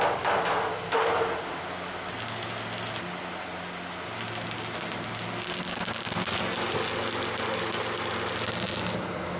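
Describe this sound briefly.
Thin steel sheets cut from an oil drum clanging and rattling as they are handled and set down.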